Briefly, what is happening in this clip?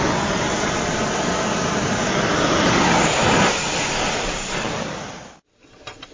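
Oxy-fuel torch flame hissing steadily as it heats a bent threaded plow hitch rod to straighten it.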